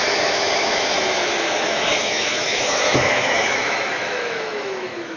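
DeWalt plunge router and workshop dust extractor running, with a single knock about three seconds in. Over the last two seconds a motor winds down, its pitch falling steadily as it switches off.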